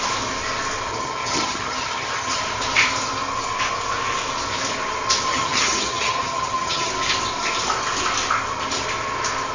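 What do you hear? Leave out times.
Shower running: a steady hiss of falling water spray, broken by frequent short splashes and patters, over a faint steady tone.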